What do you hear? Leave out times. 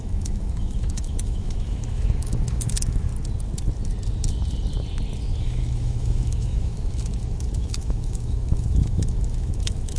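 Campfire crackling: irregular sharp pops and snaps over a low steady rumble.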